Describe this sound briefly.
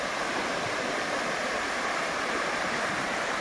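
Sea surf washing onto a sandy beach.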